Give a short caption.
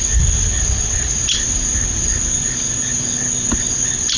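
A steady, high-pitched insect chorus in the woods.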